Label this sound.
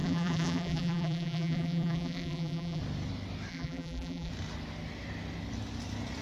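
engine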